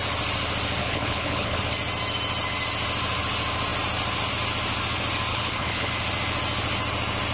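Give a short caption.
Table-type band sawmill running steadily as it saws boards of wadang wood: an even motor hum with a hiss over it and no break or change.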